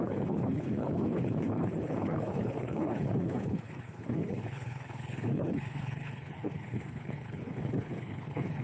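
Motorcycle riding along a dirt road, its engine running under rough wind buffeting on the microphone.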